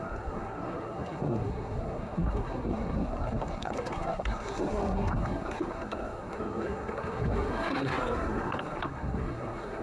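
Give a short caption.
Water lapping and slapping against the hull of a small drifting boat, with wind buffeting the microphone. A few short knocks or clicks stand out now and then.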